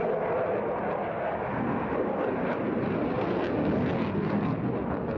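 RAF Eurofighter Typhoon's twin Eurojet EJ200 turbofans roaring at high power with afterburner lit as the jet passes overhead. The steady jet roar takes on a harsh crackle from about one and a half seconds in.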